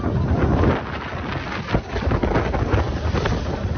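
Wind rushing over the microphone of a rider's phone on the Pepsi Max Big One roller coaster, over the low rumble and rattle of the train running fast along the steel track.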